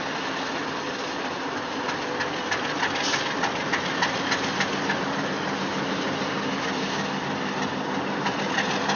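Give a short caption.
Diesel locomotive 103 running light engine at slow speed: a steady engine drone.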